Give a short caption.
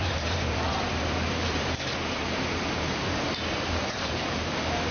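Gas burners running and mutton sizzling in a row of karahi woks: a steady hiss.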